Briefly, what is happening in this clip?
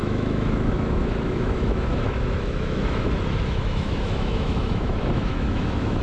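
Bajaj Pulsar NS200 single-cylinder motorcycle engine running under way, its pitch gently rising and falling with the throttle, over steady road and wind rush.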